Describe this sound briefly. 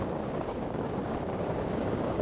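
Wind buffeting an outdoor camera microphone: a steady rushing rumble with no distinct engine tone.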